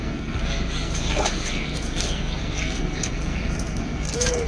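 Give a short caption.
Scattered rustles, slaps and crackles as a wet cast net with live fish in it is handled over muddy ground and dry leaves. Birds chirp faintly in the background.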